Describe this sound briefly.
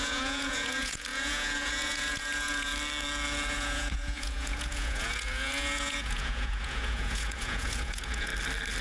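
Racing snowmobile engine running hard, its pitch rising and falling repeatedly with the throttle, heard from the sled itself with heavy wind buffeting the microphone.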